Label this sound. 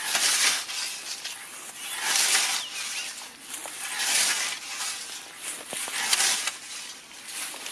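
scythe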